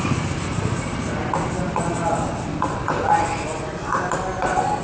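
Writing on a board: a faint scratching, then a run of short, sharp taps as the letters are put down, about eight over three seconds.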